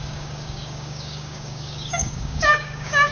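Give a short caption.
Dog whining and yipping.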